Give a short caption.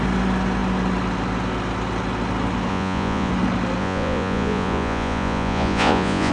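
Diesel engine of a Mack LEU front-loader garbage truck, revving up and down several times as its hydraulic forks lift a Kann Co-Collector split refuse container over the cab, with a few sharp metal clanks.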